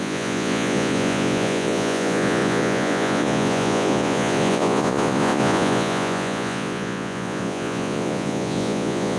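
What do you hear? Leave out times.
Sea surf breaking and washing up a sandy beach.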